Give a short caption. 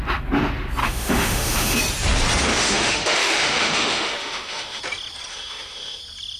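Toy locomotive running on its track with a rhythmic clacking.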